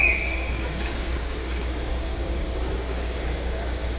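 A whistle blown once: a single steady high note lasting about a second, typical of a hockey referee's whistle during a stoppage before a face-off. It is followed by steady rink background noise with a low hum.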